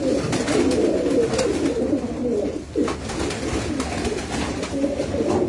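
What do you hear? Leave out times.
Many domestic pigeons cooing together in a loft, a continuous low chorus.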